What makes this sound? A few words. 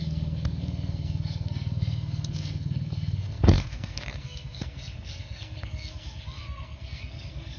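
birds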